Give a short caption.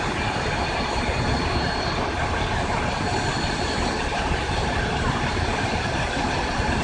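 Steady low rumbling noise with no breaks, and a faint thin high whine that comes and goes.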